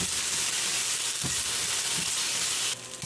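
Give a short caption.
Diced vegetables, bell peppers among them, sizzling in hot oil in a frying pan.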